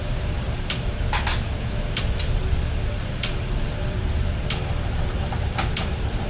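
Sharp ticking clicks about every second and a quarter, with a few extra clicks in between, over a steady low hum.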